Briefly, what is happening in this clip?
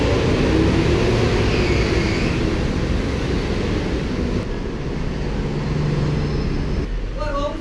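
City street ambience: cars passing, with people talking nearby.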